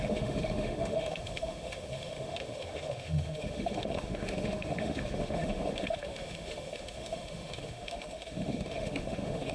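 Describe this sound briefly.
Underwater sound of a scuba diver breathing through a regulator.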